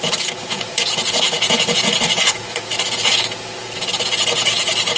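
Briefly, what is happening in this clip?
Steel trimmer blade from an Andis Slimline Pro scraped rapidly back and forth on the 1 Minute Blade Modifier to sharpen the dulled cutting edge. The scraping is continuous.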